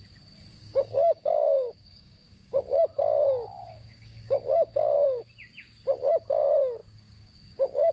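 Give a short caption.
Spotted dove cooing.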